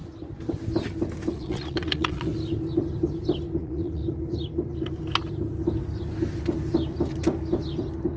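Hand ratchet wrench clicking in short, scattered runs as the bolts of a rear crankshaft seal installer are drawn up a thread at a time, over a steady low mechanical hum with a regular pulse. Faint bird chirps come and go.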